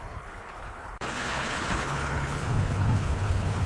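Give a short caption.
A motor vehicle engine running steadily, with outdoor wind noise.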